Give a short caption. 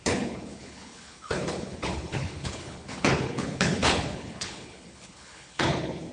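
Kicks and strikes landing on handheld kick pads: an irregular run of thuds and slaps, several at a time, each with a short echo off the hall.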